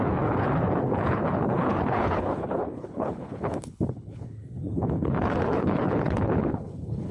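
Wind buffeting the microphone in gusts: a loud, rough rumble that drops into a lull around the middle and then comes back.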